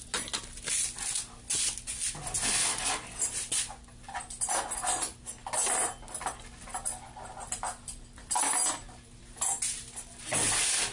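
Irregular knocks, clicks and rustles of plastic and small metal parts being handled, with a few louder scraping bursts, over a faint steady low hum.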